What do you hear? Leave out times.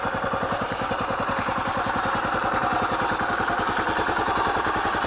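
Kawasaki KLR 650's single-cylinder four-stroke engine idling steadily, with a rapid, even pulse.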